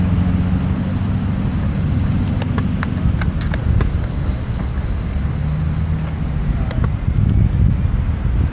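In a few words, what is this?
outboard motor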